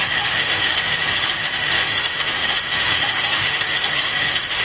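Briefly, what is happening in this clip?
Antique Rockford metal lathe running under a facing cut on a steel plate held in a four-jaw chuck: a steady mechanical running noise with a high gear whine and cutting noise.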